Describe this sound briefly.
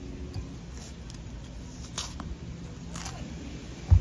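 Kitchen knife knocking on a wooden cutting board while cutting and peeling a saba banana.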